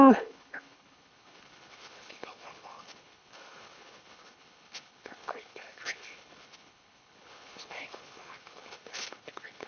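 A wounded bull moose gives one short, loud moan that wavers and falls in pitch: a death moan from the bull shot with the longbow. Faint whispering follows.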